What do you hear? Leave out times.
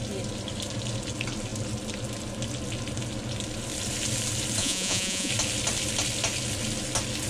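Whole spices (bay leaf, panch phoron, cumin) crackle in hot oil in an aluminium kadai.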